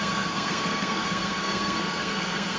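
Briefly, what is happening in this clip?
Mi-2 helicopter's twin GTD-350 turboshaft engines and rotor running steadily, heard inside the cockpit: a constant loud rush with a high turbine whine.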